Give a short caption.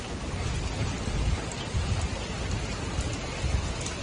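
Thunderstorm: steady rain falling, with thunder rumbling low in long rolling swells.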